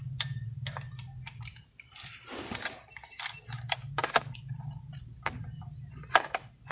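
Small plastic clicks and taps as a Nikon EN-EL14 battery is handled and fitted into the battery compartment of a Nikon D5100 DSLR, with a short rustle about two seconds in, over a low steady hum.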